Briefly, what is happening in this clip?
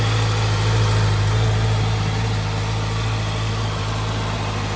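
Honda CB650F's inline-four engine idling steadily.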